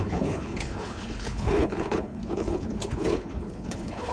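Hands working on a convertible soft top: irregular rustling of the top's material and small clicks and knocks from the top frame as the tension cable is fed through.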